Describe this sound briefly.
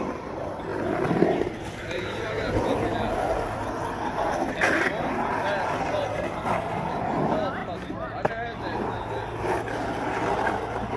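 Skateboard wheels rolling and carving across a concrete bowl as a continuous rolling rumble, with a couple of sharp knocks from the board, over voices of onlookers in the background.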